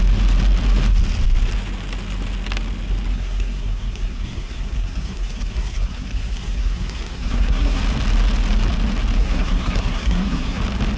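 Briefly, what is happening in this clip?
Heavy rain falling on a moving car, over the low rumble of its engine and tyres on the wet road.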